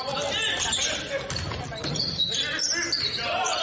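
Basketball dribbled on a hardwood gym floor during live play, the bounces echoing in the hall, with players' and spectators' voices calling out over it.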